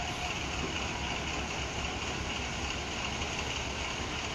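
Loaded lorry's diesel engine running steadily at low revs as the truck creeps slowly through a tight turn.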